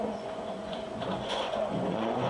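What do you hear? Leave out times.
DVD player's case being handled and pressed on a desk: scattered clicks, knocks and light rattles.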